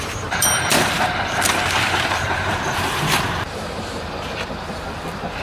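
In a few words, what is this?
palm leaves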